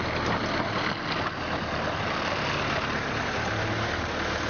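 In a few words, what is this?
locomotive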